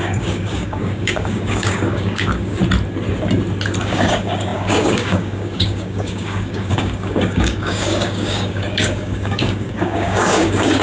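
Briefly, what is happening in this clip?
Close-up eating sounds of rice and lentils eaten by hand: soft chewing and wet lip smacks, with fingers gathering rice on steel plates.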